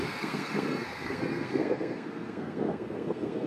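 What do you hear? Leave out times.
Kintetsu red-and-white electric commuter train pulling out of the station.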